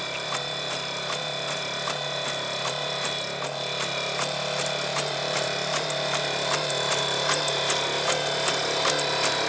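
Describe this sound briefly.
Boston Dynamics LS3 legged robot's engine running steadily as the robot walks, getting louder through the first two-thirds as it comes close.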